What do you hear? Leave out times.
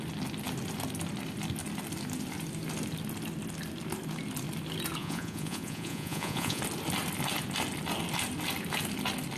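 Thick jaggery syrup bubbling in a pan as it is cooked down toward the hard stage.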